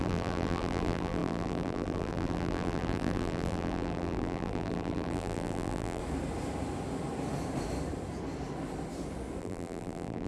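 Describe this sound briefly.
Stockholm metro C14 car running through a tunnel, heard from inside the carriage: a steady low rumble of wheels and motors. The rumble grows gradually quieter and duller as the train slows toward the next station.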